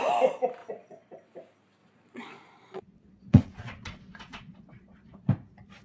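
An animal's whining cry that wavers up and down in pitch and pulses several times, followed by a series of sharp light knocks and taps.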